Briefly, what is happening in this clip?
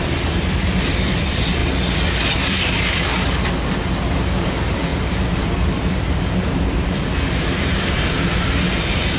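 HO scale model passenger train running along the layout track: a steady electric hum with the wheels clattering over the rails. A few times a brighter, higher whir swells up and fades as slot cars race past.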